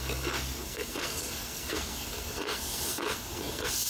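Close-up chewing of a crunchy tart shell and macadamia nuts, a short crunch about every two-thirds of a second.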